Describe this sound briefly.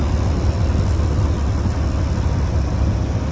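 Benelli TRK 502X motorcycle riding at speed: heavy wind buffeting on the bike-mounted camera microphone over engine and road noise.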